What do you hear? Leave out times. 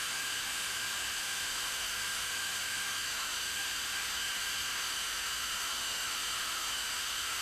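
DeWalt DCF890 cordless impact wrench hammering without a break as it drives a long lag screw into a wood stump under heavy load.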